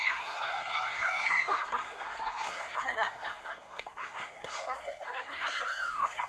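A group of girls and children laughing, shrieking and chattering while they play, with several voices overlapping, a few high held shrieks at the start, and giggling throughout.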